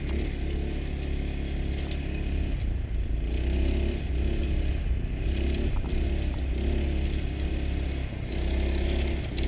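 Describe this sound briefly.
Small 5–6 hp go-kart engine running as the kart is driven.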